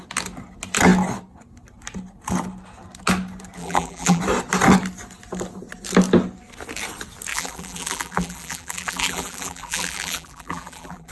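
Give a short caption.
Cardboard shipping box being opened and unpacked by hand: tearing, flaps scraping and knocking, and plastic wrap crinkling, in irregular bursts with sharp knocks.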